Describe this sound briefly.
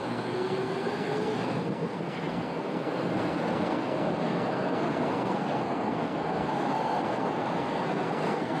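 São Paulo Metro K-fleet subway train closing up and departing from an underground platform. Early on there are steady warning tones.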